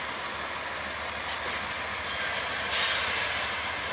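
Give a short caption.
Norfolk Southern diesel locomotives on a freight train passing close. A steady low engine rumble sits under the rush of steel wheels on rail.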